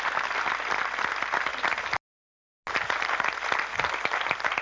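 Audience applauding, a dense patter of many hands clapping. A little after two seconds in, the sound cuts out completely for just over half a second, then the applause resumes.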